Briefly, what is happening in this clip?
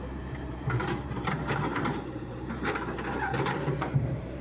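Hitachi Zaxis 110 excavator's diesel engine running steadily under load.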